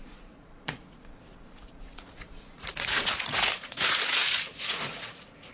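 Crinkling, crackly handling of plastic packaging, loudest a little past the middle, with a single sharp click about a second in.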